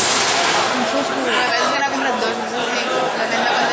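Background chatter of several voices talking over one another, with a single sharp knock about two seconds in.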